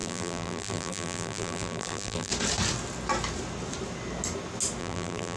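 Plastic cling wrap being pulled off its roll and stretched over a bowl, crinkling and crackling in scattered bursts, busiest about two seconds in.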